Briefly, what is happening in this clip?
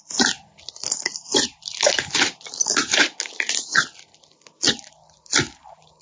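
Glossy slime being squeezed and folded by hand, giving irregular sharp pops and crackles as trapped air bubbles burst, with soft squelching between them.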